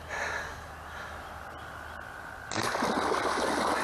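A compound bow loosing a bowfishing arrow into shallow water, one sharp crack about two and a half seconds in, followed by splashing and churning as the two speared carp thrash.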